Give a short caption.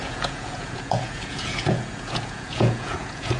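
Wooden spoon stirring a chunky mix of chopped onion and broccoli in a glazed mixing bowl: irregular soft knocks and scrapes of the spoon against the bowl.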